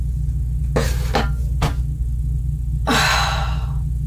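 A woman sighs once, a single breathy exhale about three seconds in. It comes after three small clicks and sits over a steady low hum.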